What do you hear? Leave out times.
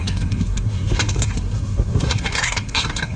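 A pickup truck's engine idling steadily, with hard household items clinking and clattering as a pile of curbside junk is rummaged through by hand.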